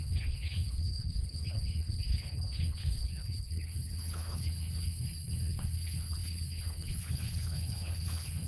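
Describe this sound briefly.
Countryside ambience.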